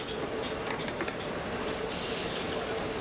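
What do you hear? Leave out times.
Metal ladle scraping and clicking against a steel wok while pad thai is folded into a thin egg wrap over a gas burner, with food sizzling and a steady hum underneath.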